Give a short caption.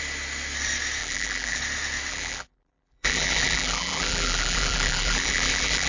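Electric jigsaw running and cutting through a wooden board to open a slot, a steady high motor whine with the rasp of the blade.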